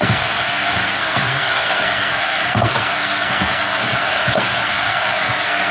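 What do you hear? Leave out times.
Chopped vegetables and kidney beans sizzling steadily in a stainless steel pot while being stirred.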